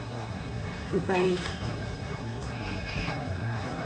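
Steady low rumble of background room noise, with a faint short high beep about three seconds in.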